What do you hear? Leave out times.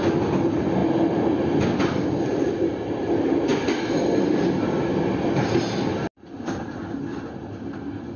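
Passenger train running on the track, heard from on board: a loud, dense rumble of wheels on rails.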